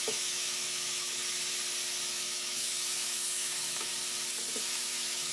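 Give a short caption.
Thin slices of meat sizzling steadily on an electric grill plate over a steady hum, with a few sharp clicks as a metal fork knocks against the grill while turning them.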